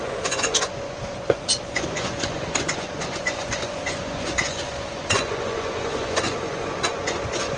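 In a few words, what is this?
chain hoist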